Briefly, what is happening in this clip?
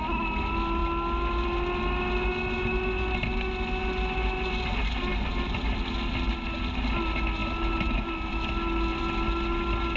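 Side-by-side UTV engine running under way on a dirt trail.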